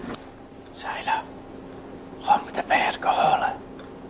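Soft whispered words, a short phrase about a second in and more between about two and a half and three and a half seconds, over a faint steady hum: a whispered instruction given to a small child as a hearing test.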